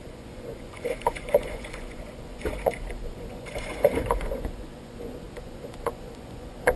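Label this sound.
kayak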